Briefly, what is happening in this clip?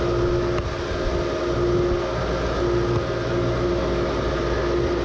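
Compact tractor's engine running under load as the tractor drives through a flooded paddy, its tyres churning muddy water.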